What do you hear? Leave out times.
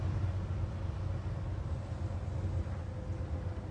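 Inside a double-decker bus as it drives: a steady low engine and road rumble that swells and eases.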